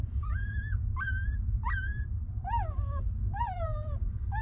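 Newborn puppies whimpering: a string of high, thin cries, about one every three-quarters of a second, each rising then falling in pitch, over a steady low rumble.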